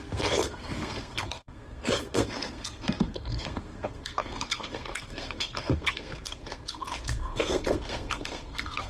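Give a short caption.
Close-up eating of pickled mud snails in brine: crunching and chewing of the small shells and flesh, with many sharp crackling clicks.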